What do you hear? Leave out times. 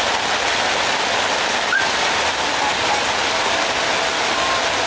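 Steady hiss of rain falling.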